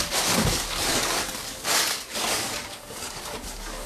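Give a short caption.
Plastic air-pillow packing crinkling and rustling as it is handled and pulled out of a cardboard box, with irregular crackles.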